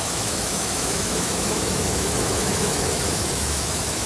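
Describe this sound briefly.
Automatic gantry car wash running: water spraying and the rotating brushes turning over a van, a steady rushing hiss.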